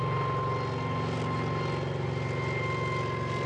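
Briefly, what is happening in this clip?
Kamov Ka-26 helicopter in flight, its two nine-cylinder Vedeneyev M14V-26 radial piston engines and coaxial rotors running steadily and fairly loud.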